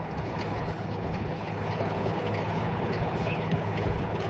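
Heavy earthmoving equipment clearing the riverbed: a diesel engine running steadily, with a few light clanks over an even rushing noise.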